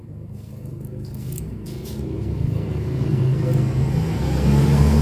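Low rumbling handling noise from fingers rubbing over the phone's microphone while the washing-machine motor stator is handled, growing louder about one and a half seconds in.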